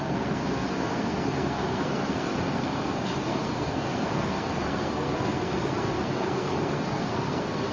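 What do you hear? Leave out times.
Diesel engine of a Mercedes-Benz intercity coach running steadily as the bus manoeuvres slowly across a bus terminal yard.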